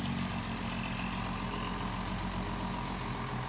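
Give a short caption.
Diesel dump truck engines running and revving as the trucks pull away under load.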